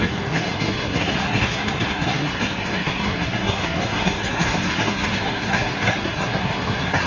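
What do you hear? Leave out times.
Railway train running on the track: a steady rumble of wheels on rails with a clickety-clack of wheel clicks over rail joints.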